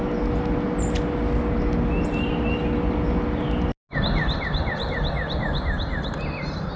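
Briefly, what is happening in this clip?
Birds calling outdoors.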